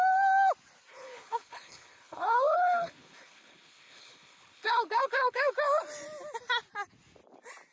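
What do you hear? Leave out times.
A woman's high-pitched wordless vocalizing: a string of short squeals and sung notes, several apart with quiet gaps, many rising in pitch as they start.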